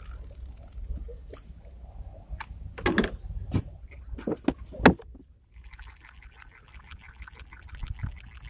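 A few sharp knocks and taps of handling gear in a wooden boat, then a spinning fishing reel being cranked, a fast, even ticking that starts a little past halfway.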